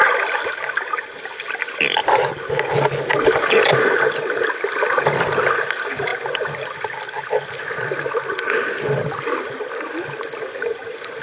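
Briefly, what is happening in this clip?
Water heard through a submerged action camera: muffled gurgling and sloshing.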